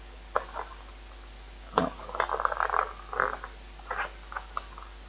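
Fingers and nails picking, scratching and tearing at a chocolate box's packaging and sticky tape to open it by hand: soft, irregular scratches and crinkles, busiest in the middle.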